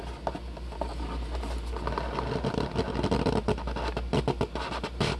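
Thick trading cards handled in the fingers and slid against each other: a run of small clicks and scrapes, with a steady low hum underneath.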